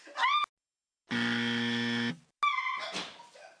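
A game-show style buzzer sounds once for about a second, a flat, steady buzz that starts and stops abruptly, set between stretches of dead silence. Short vocal exclamations come before and after it.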